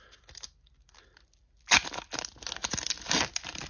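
Foil wrapper of a Pokémon card booster pack being torn open by hand: one sharp, loud rip about two seconds in, followed by a run of crinkling from the foil.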